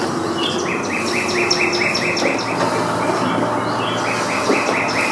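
Rhythmic high chirping from outdoor wildlife, about four or five short chirps a second, starting about half a second in, breaking off briefly midway and then going on, over a faint steady hum.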